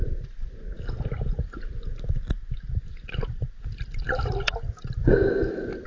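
Shallow seawater sloshing and splashing, with a low, irregular rumble and small clicks; the water swells louder twice, near the start and about two-thirds of the way through.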